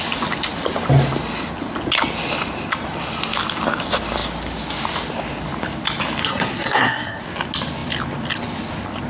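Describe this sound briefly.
A person chewing and slurping spicy instant ramen noodles, with scattered short clicks and smacks at irregular moments.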